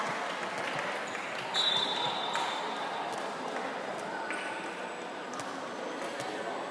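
Crowd noise in an indoor sports hall during a school handball match, dying down from cheering at the start, with a handball bouncing on the court and sneakers squeaking. A brief high tone sounds about one and a half seconds in.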